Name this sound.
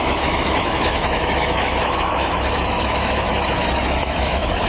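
tractor engine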